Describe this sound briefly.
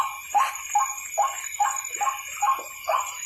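A night animal calling.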